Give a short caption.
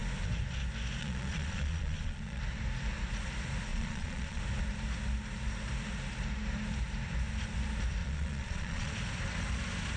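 Nissan Patrol GR driving at a steady pace: a constant engine and road drone, with heavy wind rumble on the outside-mounted camera's microphone.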